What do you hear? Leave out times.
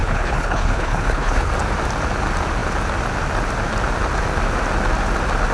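Steady rain falling on wet paving, an even hiss with a low rumble underneath.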